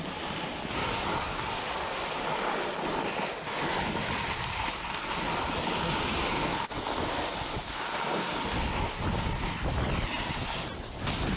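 Snowboard sliding and scraping over packed snow on a downhill run, with wind rushing over the microphone; the wind rumble gets heavier about two-thirds of the way through.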